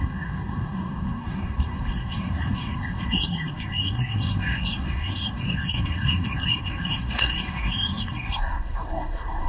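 Small birds chirping over steady outdoor background noise, with one sharp, loud click of a golf club striking a ball off the tee about seven seconds in. After it the chirping continues lower in pitch.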